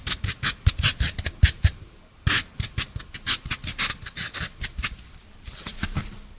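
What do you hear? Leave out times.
Rapid fingernail tapping and scratching on a small white hand-held object right at a microphone, a fast run of crisp ticks.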